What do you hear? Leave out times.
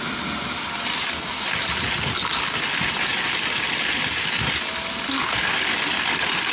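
Canister vacuum cleaner running as its wand sucks up a pile of lint, dirt and grit from a shag rug, with debris rattling and clicking through the wand and hose.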